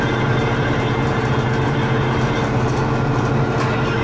This is the biggest dump of Belgium. Recording of an elevated tube doing strange noises.
Mont-Saint-Guibert, Belgium